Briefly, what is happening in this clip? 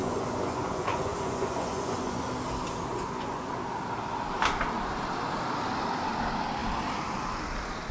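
Escalator running: a steady mechanical hum with a few faint clicks.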